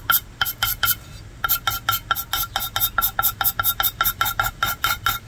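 An underglaze pencil scratching back and forth on a bisque-fired clay plate, colouring in with quick strokes about five a second. There is a short pause about a second in, and the strokes stop near the end.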